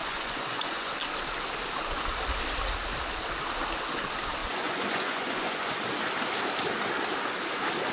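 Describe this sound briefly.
Shallow stream running over rocks: a steady rushing of water.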